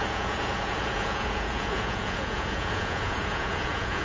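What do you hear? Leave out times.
Heavy truck engine idling with a steady, unbroken rumble.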